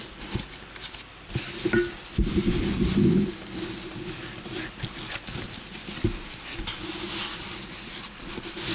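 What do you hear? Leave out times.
Scissors snipping and scraping at the packing tape of a cardboard box.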